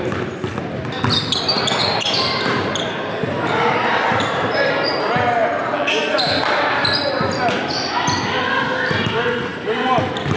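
A basketball dribbled and bouncing on a hardwood gym floor during a fast pickup game, echoing in a large gym. Sneakers squeak in short chirps and players call out in the background.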